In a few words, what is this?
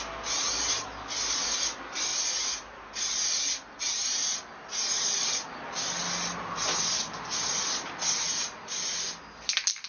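spray can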